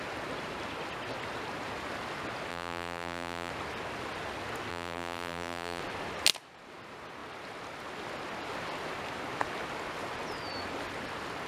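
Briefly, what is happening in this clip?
Steady rush of flowing creek water.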